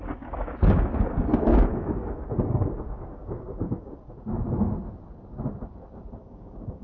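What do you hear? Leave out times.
Thunder: several sharp claps.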